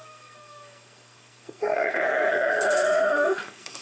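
Tabby cat giving one long, drawn-out meow that starts about two seconds in and lasts nearly two seconds.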